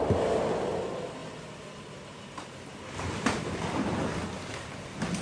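Rushing background noise that is loudest at first and fades over about two seconds, then a quieter hum with a few sharp knocks and clicks, the loudest cluster near the end.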